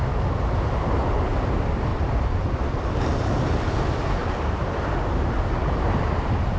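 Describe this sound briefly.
Wind buffeting the microphone over the steady wash of surf, with the hiss of the water swelling a few times as waves come in.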